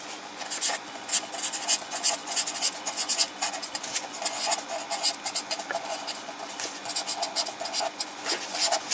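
Felt-tip marker writing on paper: quick, scratchy strokes in irregular runs, starting about half a second in, after a single tap at the very start.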